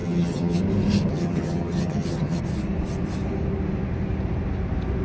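Fine emery paper rubbed by hand in quick back-and-forth strokes, about three a second, around the chrome rod of a JCB 3DX hydraulic cylinder. It is polishing a brass weld fill over a scratch flush with the rod's surface, so the seal won't leak. The strokes stop about two-thirds of the way through, over a steady low hum.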